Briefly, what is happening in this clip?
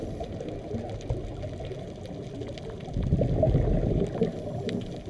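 Scuba divers' exhaled bubbles gurgling up from their regulators, heard underwater, muffled and low.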